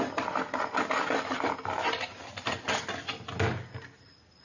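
Plastic and metal parts of an LED ceiling light rattling and clicking as its driver board is pulled out from under a metal cover and its wiring handled, with a sharper click about three seconds in. It goes quiet for the last second or so.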